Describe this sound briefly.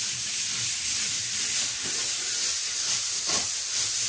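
Hands rubbing and smoothing a PVC sheet down onto a flat panel, a soft steady rubbing hiss, pressing the film evenly so it bonds without bubbles.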